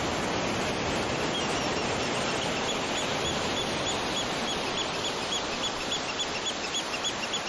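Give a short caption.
Steady rushing noise.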